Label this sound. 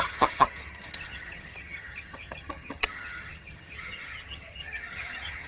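chicken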